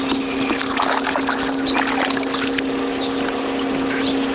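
Small fishing boat on the water: a steady low hum, with a few short knocks and clicks between about one and two and a half seconds in.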